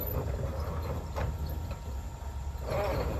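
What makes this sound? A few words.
breath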